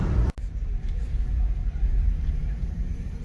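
Car driving slowly: a steady low rumble that fades gently. A brief dropout breaks it about half a second in.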